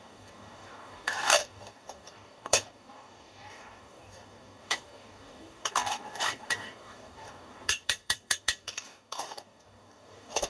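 Miniature thin-metal toy kitchen bowls, plates and pots clinking and clattering against each other as they are handled and set down. Scattered sharp knocks, with a quick run of about six light taps around the middle and a cluster of clatter near the end.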